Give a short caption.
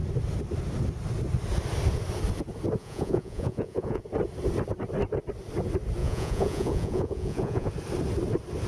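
Strong gusty wind buffeting the microphone, over the continuous wash of rough surf breaking on the beach.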